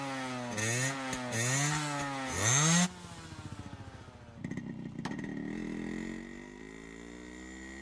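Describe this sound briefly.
Motorcycle engine revved hard in four sharp blips.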